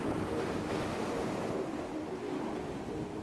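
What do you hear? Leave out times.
Small ocean waves breaking and washing up the sand in shallow surf.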